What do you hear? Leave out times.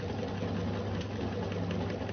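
Motor-driven meat grinder running with a steady mechanical hum, its large belt pulley turning as the auger minces banana pieces.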